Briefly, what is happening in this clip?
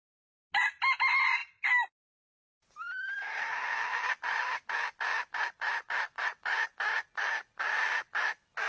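Red junglefowl calling.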